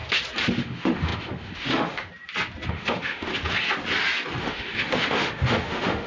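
Irregular knocks of a hammer on the wood of a window frame being fitted, a few blows a second with uneven gaps, mixed with wood clattering.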